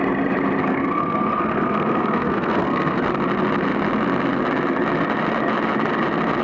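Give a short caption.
Motorcycle engine running while riding.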